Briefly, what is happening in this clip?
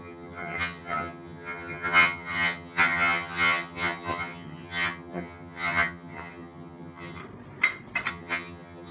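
Irregular clinks, clacks and knocks of a Mighty Foot stand's solid bar being fitted onto its support legs.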